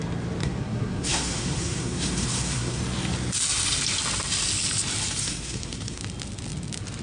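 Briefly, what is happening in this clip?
Fish pieces frying in a hot pan over a wood fire.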